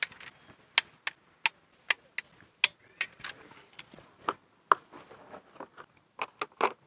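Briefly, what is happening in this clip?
Click-type torque wrench set to 15 Nm.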